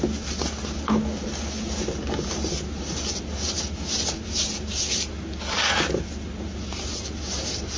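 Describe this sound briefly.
Compressed baking soda shapes crushed and crumbled between fingers, with loose powder rubbed and sifted: soft, irregular crunches and crackles, a few louder crunches late on.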